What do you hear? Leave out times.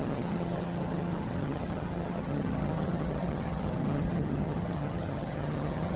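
A steady low engine hum on one pitch, over a steady wash of wind noise.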